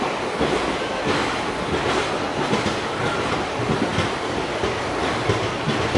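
Running noise of the 17621 Aurangabad–Renigunta Express passenger train heard from on board at an open door or window: a steady rumble of the coaches with wheels clattering over rail joints and points.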